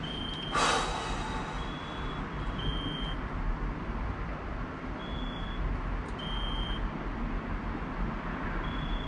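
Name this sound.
beeping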